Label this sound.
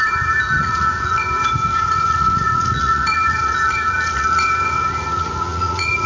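wind chime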